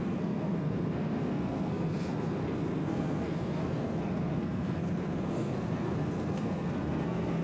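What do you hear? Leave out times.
Jet airliner cabin noise in flight: a steady, even low rush of engines and airflow.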